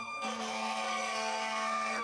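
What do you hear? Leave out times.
Several fire truck sirens sounding at once: slow rising-and-falling wails overlaid with fast warbling sweeps.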